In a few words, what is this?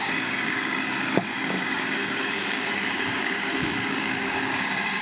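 drill press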